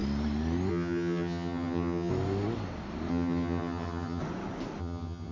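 Suzuki GSX400S Katana inline-four, fitted with a WR'S aftermarket silencer, accelerating away and revving up through the gears: the engine pitch climbs three times, dropping at each upshift about one and two and a half seconds in, and fades as the bike pulls away.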